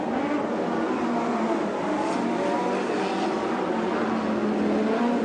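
Several Lightning Sprint cars' motorcycle engines running at once on a dirt oval, each pitch rising and falling as the cars lift off and accelerate around the track.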